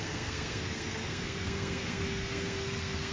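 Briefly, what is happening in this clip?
Steady rushing noise of a waterfall.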